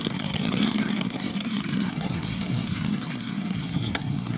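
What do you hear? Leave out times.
Moki 150 cc five-cylinder radial engine of a large model TBM Avenger running on the ground while taxiing, its pitch rising and falling repeatedly with the throttle.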